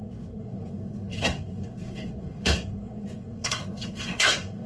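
Four short handling sounds, knocks and rustles of objects being moved on a work surface, the loudest near the end, over a faint steady hum.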